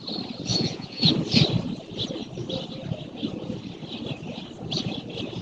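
Small birds chirping in short repeated calls, with a cluster of louder chirps about half a second in, over a low, uneven rumble.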